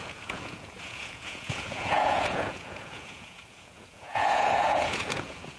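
Rustling and brushing of a fine mesh insect net against grass and weeds, in two loud bursts of about a second each, one around two seconds in and one near the end, trailing off from an earlier burst at the start.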